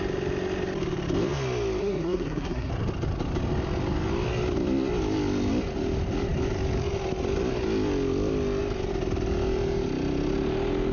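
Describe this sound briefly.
KTM 300 EXC two-stroke dirt bike engine, revving up and down as it is ridden hard over a dirt track.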